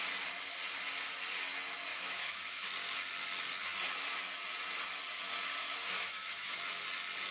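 Small electric motor spinning the model airplane's wooden propeller disc at speed: a steady motor whine with a strong airy hiss, holding even throughout.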